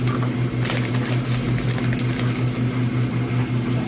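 Hands handling stencil transfer paper in a thermal tattoo stencil printer, with a few light clicks and paper sounds, over a steady, evenly pulsing low hum.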